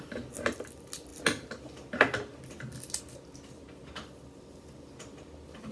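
Small plastic snack packet being torn open and crinkled by hand: a handful of faint, separate crackles and clicks over the first few seconds, then quiet handling.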